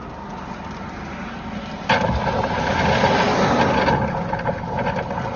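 Car cabin noise during a rainstorm: a steady low hum, then a sudden louder rush with a steady hum about one and a half seconds in, as the windshield wiper sweeps across the rain-spotted glass.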